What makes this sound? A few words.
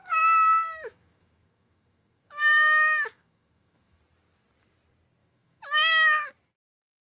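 cat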